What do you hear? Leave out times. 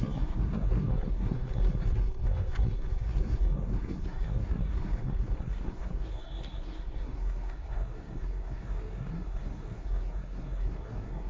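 Road and engine noise inside a moving car's cabin, picked up by a dashcam.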